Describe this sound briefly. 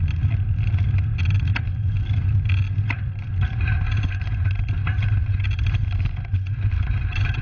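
Bicycle riding noise on a rough trail: steady low rumble of wind on the microphone and tyres on the broken pavement, with frequent small rattles and clicks from bumps.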